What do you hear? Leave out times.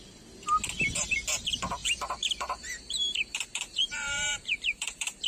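Black-winged myna singing.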